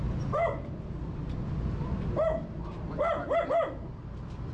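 Small dog barking: a single bark, another about two seconds later, then three barks in quick succession.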